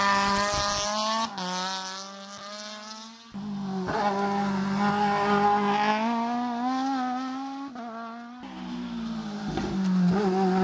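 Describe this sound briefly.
Racing cars climbing a hillclimb slalom one after another, engines revving high and dropping back again and again as they brake and accelerate through the cone chicanes. Each car's sound swells and fades, and the sound jumps from one car to the next several times.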